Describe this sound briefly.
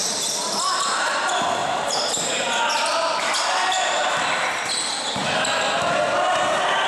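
Youth basketball game in a large gym: the ball dribbled on the hardwood-style court floor, sneakers squeaking, and players and spectators shouting and talking, all echoing in the hall.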